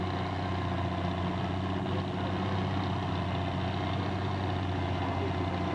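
Antique farm tractor engines idling steadily, a constant low running note with no revving.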